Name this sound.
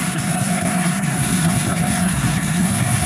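wood lathe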